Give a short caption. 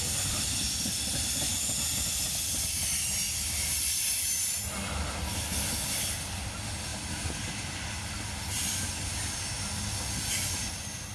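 Freight train hopper cars rolling past close by: steel wheels rumbling and clacking on the rail, with a thin high wheel squeal over the top.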